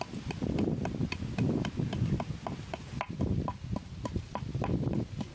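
A quick, uneven series of sharp knocks, about four a second, typical of chopping with a blade on wood.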